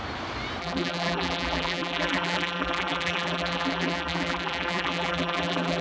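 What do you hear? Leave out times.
Small waves breaking and washing up a sandy beach.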